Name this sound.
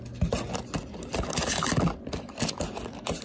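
packaging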